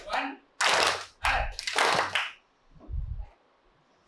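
A roomful of students applauding in a few loud bursts, with voices mixed in, dying away by about three and a half seconds in. A short low thump comes just before the end of the applause.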